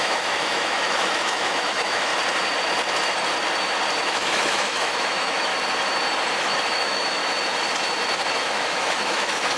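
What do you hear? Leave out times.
Diesel engine of a stationary double-decker bus idling: a steady, even running noise.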